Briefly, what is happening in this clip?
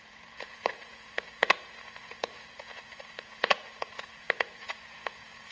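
Panasonic RF-562D portable radio tuned between stations on a band scan, giving static: hiss with frequent sharp crackles and a low steady hum.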